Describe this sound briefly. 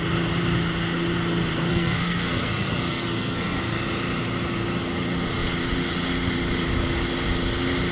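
Jet ski engine running steadily at cruising speed.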